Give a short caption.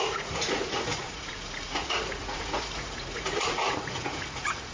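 A degu nosing and rummaging in shredded paper bedding: irregular soft crinkles and small clicks.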